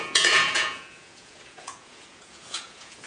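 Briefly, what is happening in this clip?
Draw lots being stirred by hand in a metal trophy cup, clattering against the metal so that the cup rings.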